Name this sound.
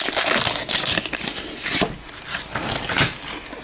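foil wrapper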